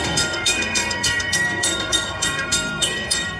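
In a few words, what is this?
crossing bell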